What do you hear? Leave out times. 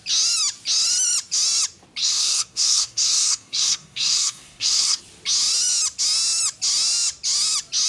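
Juvenile long-tailed shrike (cendet) giving its begging call ('loloan'), a fledgling asking to be fed while gaping and fluttering its wings.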